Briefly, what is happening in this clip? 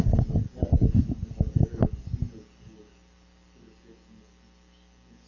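Steady electrical mains hum from the meeting-room microphone and PA system.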